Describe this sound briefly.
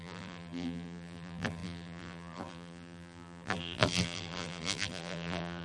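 Wooden rolling pin rolling out dough on a wooden board, with a few sharp knocks of the pin against the wood.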